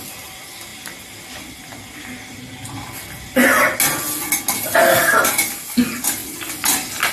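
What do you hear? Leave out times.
Long stainless-steel spatula stirring whole garlic cloves in hot oil in a stainless-steel kadai, scraping and clinking against the pan over a light sizzle.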